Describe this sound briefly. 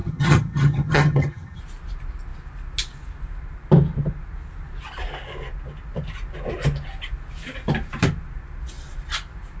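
Gloved hands handling and opening a cardboard trading-card box: scattered taps, scrapes and light knocks of the box and lid.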